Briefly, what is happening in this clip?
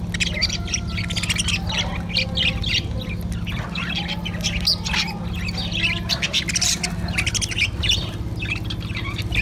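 A flock of budgerigars chattering and chirping, many short high calls overlapping without a break.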